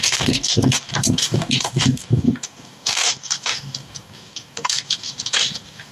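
Trading-card packs and cards being handled: short crinkling and tearing noises from the pack wrappers and cards, busiest in the first couple of seconds, with one louder crinkle a little after three seconds in.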